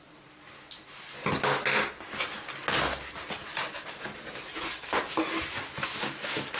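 A box and its packaging being handled and unpacked: rustling with scattered knocks and clatters, the sharpest about two and a half seconds in.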